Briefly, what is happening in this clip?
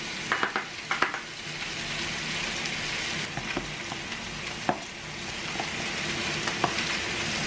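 Metal spoon scraping and clinking against a small stainless steel cup and plastic tubs as soybean paste and ssamjang are scooped out.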